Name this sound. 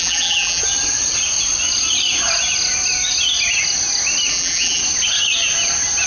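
junglefowl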